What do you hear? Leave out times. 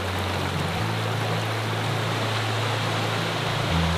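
Shallow, rocky mountain brook flowing steadily over stones, a constant rushing of water. Underneath it runs a low hum that steps between a few pitches.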